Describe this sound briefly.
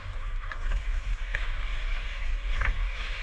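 Mountain bike descending fast on a loose dirt and gravel trail: wind buffeting the helmet-mounted action camera's microphone with a steady low rumble, tyres hissing and crunching over the gravel, and frequent sharp clicks and knocks from the bike over bumps.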